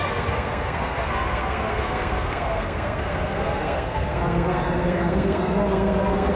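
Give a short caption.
Spectators' voices in an indoor athletics hall, many people talking and calling out at once.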